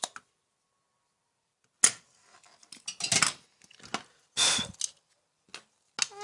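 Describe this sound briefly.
Irregular clicks, knocks and short scrapes of a monitor power-supply circuit board and tools being handled and shifted on a hard tabletop.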